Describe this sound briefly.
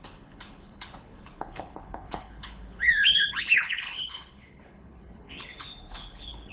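White-rumped shama (murai batu) singing: a string of varied whistled phrases that glide up and down, mixed with rapid sharp clicking notes.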